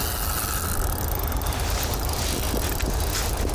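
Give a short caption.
Wind buffeting the microphone.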